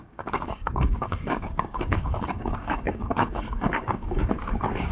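Horses' hooves clip-clopping on an asphalt road: a dense, uneven run of sharp clicks.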